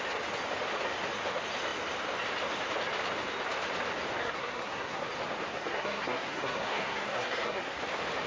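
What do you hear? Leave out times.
A freight train's loaded container wagons rolling past, a steady loud noise of steel wheels on rail with a rhythmic clatter running through it.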